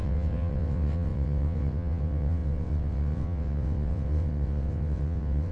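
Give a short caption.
Boeing 737 MAX 8's CFM LEAP-1B turbofan engines heard from inside the cabin while taxiing: a steady hum and whine over a low rumble.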